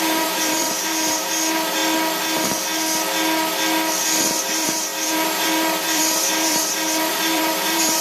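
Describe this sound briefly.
Benchtop belt sander running with an 80-grit belt while steel screwdriver bits are sanded on it, with a hiss of metal on the abrasive belt.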